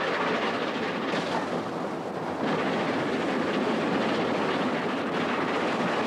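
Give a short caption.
A train running along the track: a steady rumble with the wheels clicking over rail joints now and then.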